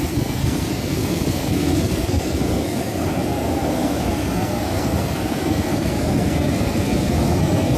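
Surf breaking on a beach, a steady rushing noise, with wind rumbling irregularly on the microphone.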